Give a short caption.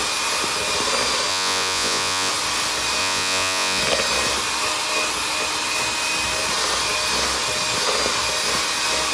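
Electric hand mixer running steadily with a motor whine, its beaters creaming cream cheese and butter.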